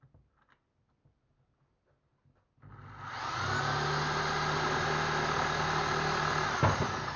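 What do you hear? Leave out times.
Scattered clicks and knocks of handling.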